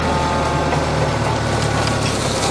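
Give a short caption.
TYM compact tractor's diesel engine running steadily at a constant speed.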